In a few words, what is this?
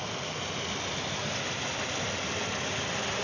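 falling water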